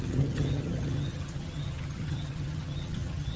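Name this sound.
thunderstorm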